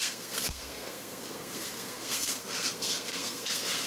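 Soft rustling as a person turns around and runs her hands through her hair, with one sharp knock about half a second in.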